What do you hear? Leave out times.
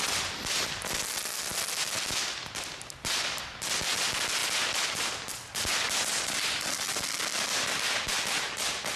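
Category 1 crackling firework going off on the pavement: a dense, unbroken string of rapid small pops and crackles.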